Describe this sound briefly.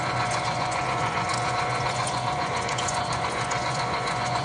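Electric citrus juicer's small motor running with a steady hum as an orange half is pressed down onto its spinning reamer.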